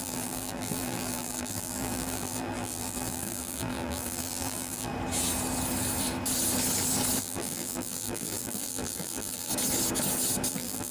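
Fine sandpaper on a steel Briggs and Stratton crankshaft journal, rasping as a pull-start rope wrapped around it is pulled back and forth, with a short break at each change of direction. It gets louder and faster from about halfway in. The journal is being smoothed to remove aluminum that melted onto it when the rod broke.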